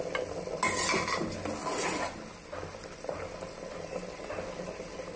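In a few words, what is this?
stirring spoon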